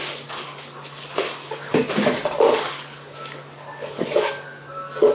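Babies playing with plastic toys: scattered knocks and clatter of plastic, with a few short baby vocal sounds, one about one and a half seconds in and one near the end.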